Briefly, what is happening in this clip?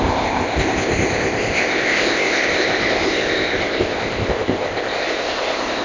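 Small waves breaking and washing up a sandy beach, under a steady low rumble of wind on the microphone.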